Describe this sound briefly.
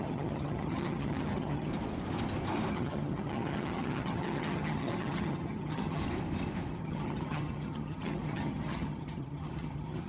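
A narrow-gauge locomotive train running on the track.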